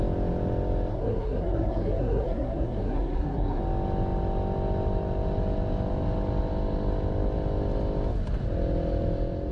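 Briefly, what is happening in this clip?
Ford Focus ST's 2.3-litre turbocharged EcoBoost four-cylinder engine under full throttle, heard inside the cabin.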